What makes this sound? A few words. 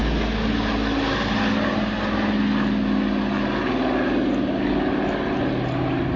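propeller aircraft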